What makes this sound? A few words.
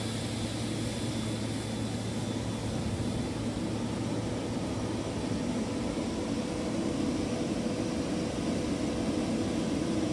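jet engine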